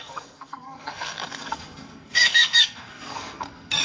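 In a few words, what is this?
parakeet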